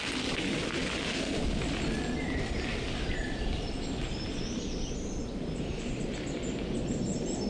Strzeszyn, bike road along Bogdanka stream - tree near horse riding club
while riding the bike a crackling tree caught my attention. it didn't crackle for long but I was able to records some neighing of the horses nearby as well as a few bikers as well as always intriguing bird chirps. another plane takes off from the airport 3km away and another train passes on the tracks about 500m away (sony d50)